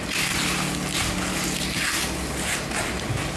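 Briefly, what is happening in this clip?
Hands pressing and turning pork cutlets in dry panko breadcrumbs on an aluminium tray: an irregular crunching and rustling of crumbs, with a few louder crunches.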